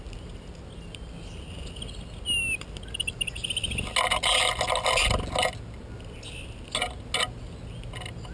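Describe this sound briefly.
Small songbirds at a seed feeder, American goldfinches among them.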